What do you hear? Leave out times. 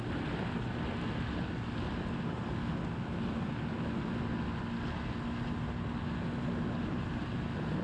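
Inflatable boat under way.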